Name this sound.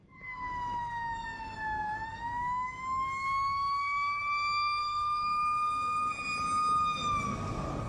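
siren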